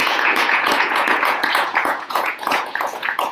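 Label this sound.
applause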